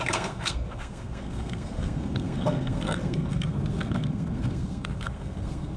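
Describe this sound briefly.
Aluminum ladder being climbed down and handled: irregular metal clanks and knocks with a couple of longer scrapes, over a steady low rumble.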